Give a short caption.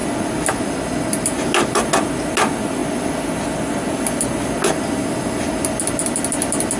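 Scattered sharp single clicks and short runs of fast ticking from a computer being operated by hand, over a steady hum.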